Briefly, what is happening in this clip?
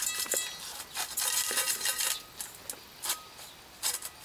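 Shiba puppy nosing and licking in a stainless steel bowl, which clinks, clatters and scrapes over gravel in quick runs, with brief metallic ringing.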